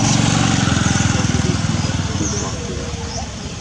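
A small engine running with a fast, even pulse, loudest at the start and fading away over the first two to three seconds. Faint, short, high chirps repeat through it.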